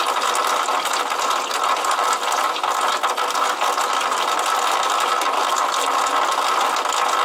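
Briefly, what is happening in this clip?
Rainwater pouring in a steady stream from a downspout outlet and splashing into a puddle on paving: a dense, rapid, even patter.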